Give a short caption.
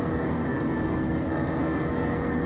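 Airbus A320 jet engines running in flight, heard from inside the passenger cabin: a steady roar with a layered hum, one low tone of which throbs slowly.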